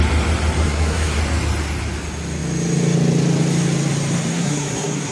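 Heavy truck diesel engine rumbling deep and low as an LPG tanker truck passes close by. About two seconds in, the rumble gives way to a steadier, higher engine hum of lighter traffic on the hill road.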